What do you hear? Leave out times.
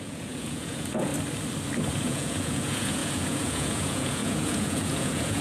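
Clear vegetable soup boiling in an aluminium pot, a steady bubbling hiss.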